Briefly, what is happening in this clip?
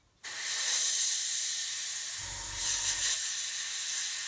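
Airbrush spraying white paint onto a plastic scale model.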